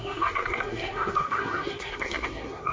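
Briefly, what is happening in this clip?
Caged domestic fowl calling: many short, repeated chirping calls from several birds, overlapping throughout.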